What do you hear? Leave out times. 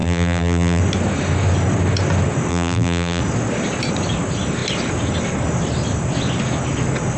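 Sharp metallic clicks and taps of a knife against a stainless steel mixing bowl as garlic is mashed into a paste.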